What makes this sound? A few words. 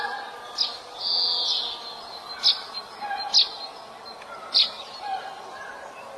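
wildlife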